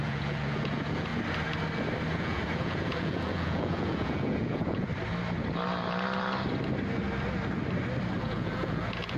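Car engine running steadily while driving, a constant drone under tyre and wind noise.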